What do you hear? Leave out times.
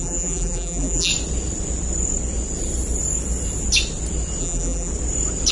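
Insects keep up a steady high-pitched drone.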